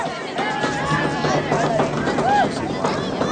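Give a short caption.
Several people calling and shouting at once, their voices overlapping.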